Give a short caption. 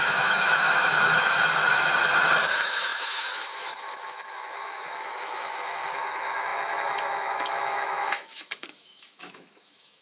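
Sieg SX2P mini mill's spindle motor running with a steady whine while a 4 mm drill bit is fed through the cast-iron bearing boss of the soleplate.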